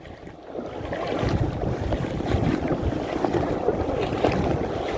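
Shallow seawater sloshing and lapping right at the microphone, with wind buffeting it. The noise builds up about half a second in and then stays steady.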